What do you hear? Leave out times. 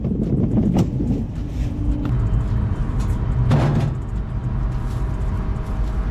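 Wheeled metal trolley rattling and clattering as it is pushed over a doorway threshold and rough concrete, with steel trays knocking together.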